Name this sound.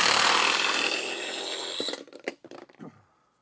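power tool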